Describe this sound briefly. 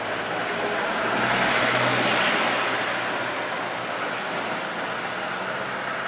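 Street traffic: a motor vehicle passes.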